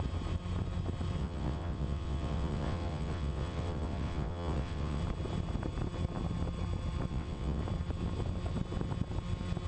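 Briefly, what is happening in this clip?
DJI Phantom 1 quadcopter's four electric motors and propellers buzzing loud and steady, heard close from the camera on the drone in flight.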